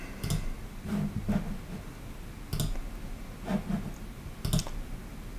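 Computer mouse clicking: about seven faint, short clicks at irregular intervals.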